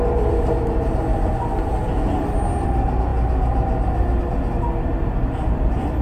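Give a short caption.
Toei Mita Line 6500-series electric train braking toward a stop: the traction motor whine falls steadily in pitch and fades as the train slows, over a steady rumble of wheels on rail, heard from inside the rear cab.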